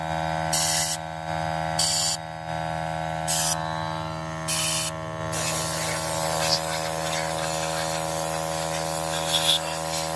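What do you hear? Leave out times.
A machine running steadily with a buzzing hum.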